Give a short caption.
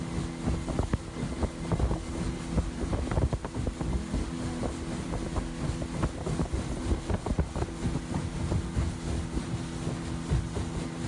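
Speedboat engine running steadily at speed, with wind buffeting the microphone and irregular thumps as the hull meets the chop.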